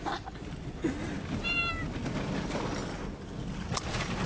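A cat meowing several times in the first two seconds, one cry higher and sharper than the rest, over the steady low rumble of a pickup truck heard from inside its closed cab.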